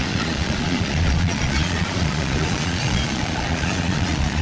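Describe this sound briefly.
CN mixed freight train's cars, auto racks among them, rolling steadily past on the rails.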